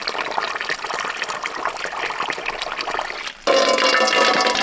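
A stream of water pouring from a spout into an aluminium bowl of rice being rinsed, splashing in the water. About three and a half seconds in, it changes to a louder stream falling into a nearly empty aluminium pot, with ringing tones from the metal.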